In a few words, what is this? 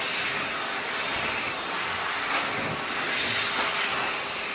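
hand dryer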